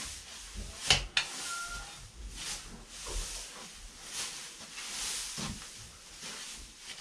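Pitchfork tearing bone-dry hay off a round bale: repeated crackling, rustling swishes of dry hay. There are two sharp knocks about a second in.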